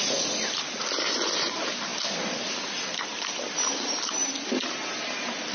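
Close-up eating sounds: chewing, with scattered sharp clicks and smacks, and fingers mixing rice on a banana leaf.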